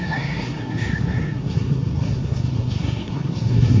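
A bird calling twice in the first second and a half, two short pitched notes, over a steady low rumble.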